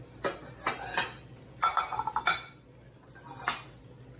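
Dishes and cookware being handled on a countertop: a handful of separate knocks and clinks, the loudest cluster about two seconds in with a short ring, as dinner plates are set out.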